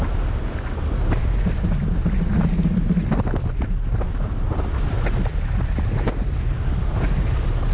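Toyota FJ Cruiser's 4.0-litre V6 working through deep sand: a steady low rumble with frequent knocks and rattles, and wind buffeting the microphone.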